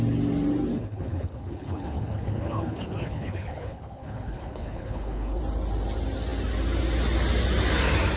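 Street traffic with a motor vehicle passing close by; its rumble builds to the loudest point about seven and a half seconds in, then fades.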